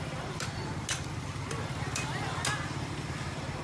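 Coconuts being chopped open with a large knife: four sharp strikes, in two pairs about half a second apart.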